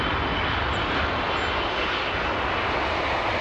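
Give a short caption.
Jet airliners landing, in clips cut together.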